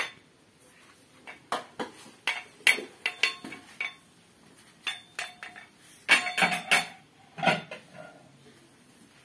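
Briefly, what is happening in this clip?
Tableware clinking.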